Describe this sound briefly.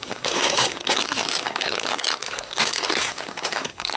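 Thin clear plastic snack bag crinkling loudly and irregularly as a hand grips and works it open, with the nuts and wrapped sweets inside shifting.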